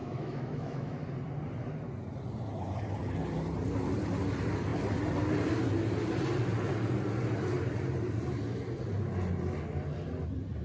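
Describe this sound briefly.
Dirt late model race cars' engines running on the track together, a steady low drone that swells and fades as the field passes.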